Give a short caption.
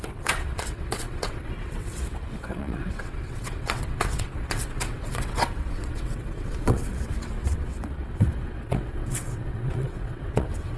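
A tarot deck being shuffled by hand: a long irregular run of short card clicks and slaps. A steady low rumble runs underneath.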